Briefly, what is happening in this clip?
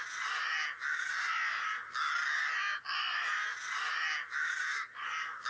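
A flock of crows cawing, one caw after another, with only brief breaks all the way through.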